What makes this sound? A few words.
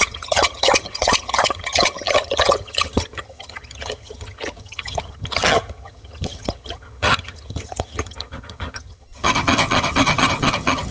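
dog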